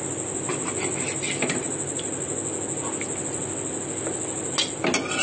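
Metal spatula scraping and pushing a crumbly, cooked-down milk-cake mixture around a steel pan, with light scrapes and a louder knock against the pan about four and a half seconds in. A steady high trill runs underneath and stops just before the knock.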